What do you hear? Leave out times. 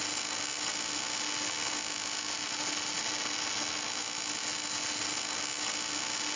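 Welding arc of an HK-11W automatic pipe welding machine burning continuously: an even, unbroken hiss with a steady hum underneath.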